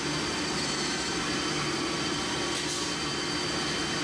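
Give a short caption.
Steady machine-shop noise.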